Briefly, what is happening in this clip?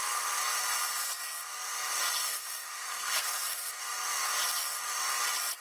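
Wood lathe running while a gouge hollows the inside of a spinning blank of scrap 2x8 softwood construction lumber: a steady, uneven scraping cut with a thin steady tone from the lathe underneath.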